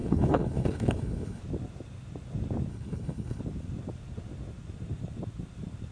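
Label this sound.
rifle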